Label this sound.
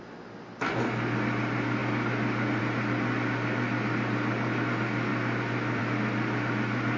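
lathe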